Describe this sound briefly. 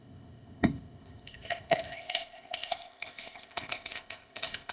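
Tableware handled on a counter.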